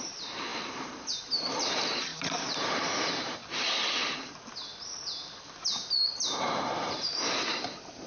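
Dry leaf litter and undergrowth rustling under footsteps in several bursts, over a short high chirp that drops in pitch and repeats about once a second.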